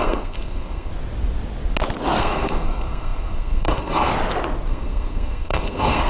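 Three pistol shots from a Rock Island handgun, fired slowly about two seconds apart, each followed by a short echo.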